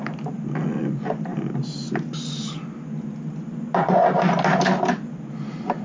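Small metal lock parts and hand tools clicking and clinking as they are handled on a wooden table, with a loud metallic clatter lasting about a second just past the middle.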